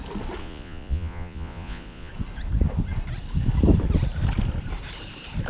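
Low, uneven rumble of wind buffeting the microphone, with irregular louder bumps of handling noise.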